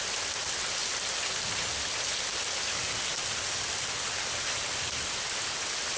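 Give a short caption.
Steady rain falling, an even hiss with scattered drop ticks.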